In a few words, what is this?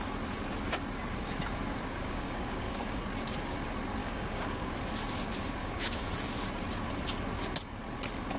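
knife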